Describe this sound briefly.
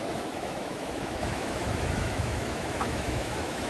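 Fast, shallow rocky river rushing over boulders and stones: a steady rush of water.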